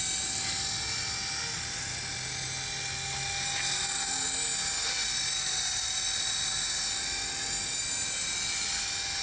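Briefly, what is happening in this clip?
Blade CP Pro 2 electric collective-pitch RC helicopter flying: a steady high motor-and-gear whine with the whir of the rotor blades, its pitch and loudness swelling and dipping as it maneuvers.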